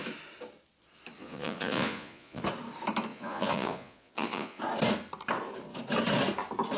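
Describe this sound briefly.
Sharp clicks and knocks from the latches and cover of a portable all-in-one diesel heater's casing as it is unlatched and handled to open it.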